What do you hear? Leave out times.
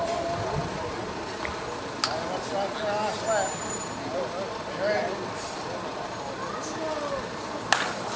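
Voices of players and spectators calling across an open softball field, broken by a few sharp knocks.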